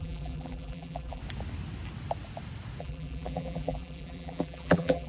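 Light rain pattering, with scattered small ticks over a low rumble of wind on the microphone. A few sharper knocks near the end as the camera is handled and picked up.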